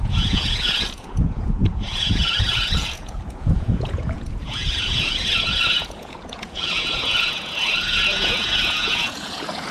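Spinning reel cranked in four runs of a second or two each with short pauses between, a whirring retrieve as a hooked walleye is reeled in.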